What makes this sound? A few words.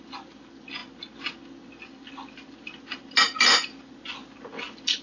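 spoon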